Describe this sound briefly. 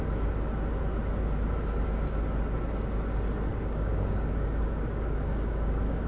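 Hyundai D4CC four-cylinder diesel engine of a Mighty EX8 GTL truck idling steadily at about 700 rpm, heard from inside the cab.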